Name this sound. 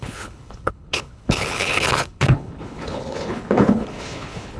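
cardboard box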